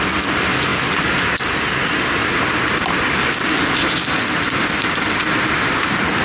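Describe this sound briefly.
Glowing embers crackling under a whole chicken roasting on a spit, a soft sizzling hiss with scattered sharp pops.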